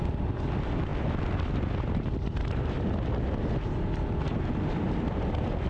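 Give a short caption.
Can-Am Ryker Rally 900's Rotax three-cylinder engine running at highway speed, with heavy wind noise on the microphone.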